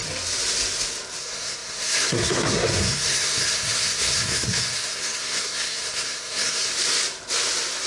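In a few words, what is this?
colander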